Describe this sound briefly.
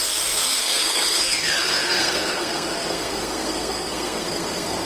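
Makita LS1219L 12-inch, 1800 W sliding compound miter saw making cuts in wood: the motor starts with a high whine and cuts through the board. After each cut it winds down, the whine falling in pitch. This happens in four runs.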